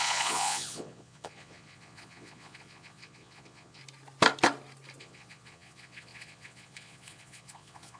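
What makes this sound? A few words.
cordless drill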